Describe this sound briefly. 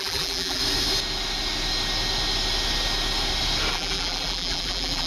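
Standing NSW steam locomotives hissing steam in a loud, steady rush with no breaks.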